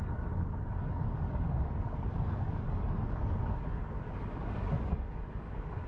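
Steady road and wind rumble of a moving car, heard from inside the cabin, loudest in the low end.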